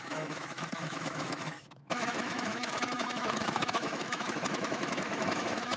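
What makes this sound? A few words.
hand blender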